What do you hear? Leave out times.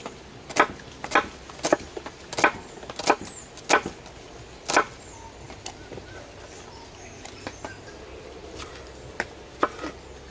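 Kitchen knife cutting onion and tomato on a wooden board.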